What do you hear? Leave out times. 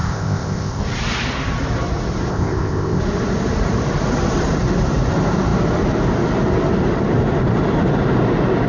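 R68 subway train pulling out of the station and accelerating away.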